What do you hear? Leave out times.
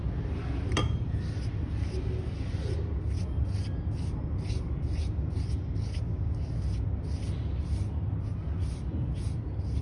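Soft rubbing and scraping as a steel spoon spreads paste over thin rolled dough and hands smooth the stacked layers flat, over a steady low hum.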